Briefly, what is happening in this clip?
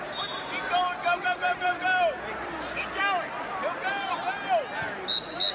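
Arena crowd and coaches shouting and calling during a wrestling match, a steady babble of many voices in a large hall. Short high whistle blasts cut through a few times.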